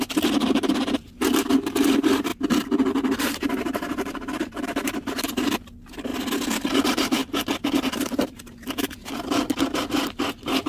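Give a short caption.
Sandpaper rubbed by hand over dried papier-mâché, smoothing a sculpted eyeball.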